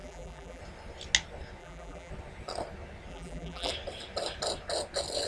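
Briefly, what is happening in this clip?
Sucking and slurping through a plastic drinking straw stuck into a plastic water bottle.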